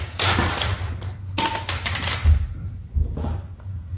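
Paper label (ball band) being pulled off a skein of worsted wool yarn: two bursts of paper rustling, about half a second in and again about one and a half seconds in, then quieter handling.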